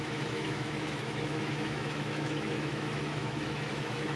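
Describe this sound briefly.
Pieces of painted spiny lobster sizzling and bubbling in butter sauce in a steel frying pan over a gas flame, a steady frying hiss, with an even low hum underneath.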